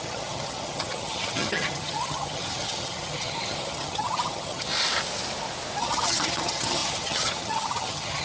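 Turkeys gobbling in several short rattling bursts, over the scrape and knock of a long-handled tool working the dirt floor of the run; a sharp knock about two seconds in is the loudest sound.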